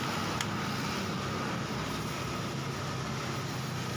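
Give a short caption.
Honda Beat FI scooter engine running with the CVT cover off.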